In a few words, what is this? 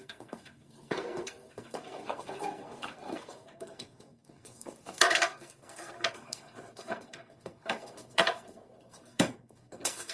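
metal gear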